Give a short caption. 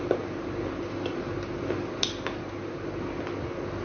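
Crunching and chewing of tiny unglazed baked-clay pots: irregular sharp cracks as pieces are bitten and ground between the teeth.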